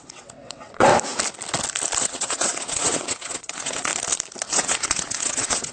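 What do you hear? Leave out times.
Plastic wrapping on a box of trading cards being torn open and crinkled by hand.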